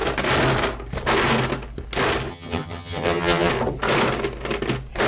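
Small plastic toy animals clattering and rattling as hands rummage through a big bucket of them, in a series of bursts about a second long with short pauses between.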